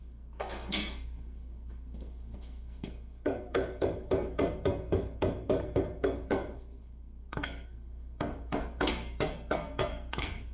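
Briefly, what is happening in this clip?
Mallet blows on the cast-iron change-gear end of a 1950 LeBlond Regal lathe.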